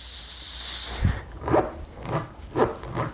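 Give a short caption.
Tire puncture rasp tool worked in the hole in a car tire's tread.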